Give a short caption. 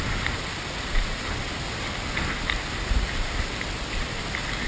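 A person's footsteps through dry rapeseed stubble, heard as irregular soft knocks and rustles over a low rumble of wind on the microphone.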